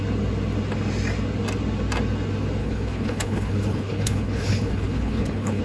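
A steady low hum, with a few faint light clicks of a screwdriver turning the CPU cooler pump block's mounting screws.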